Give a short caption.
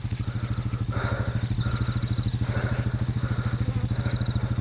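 An engine idling with a steady, even pulse.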